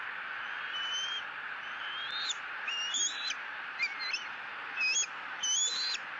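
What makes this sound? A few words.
bald eagle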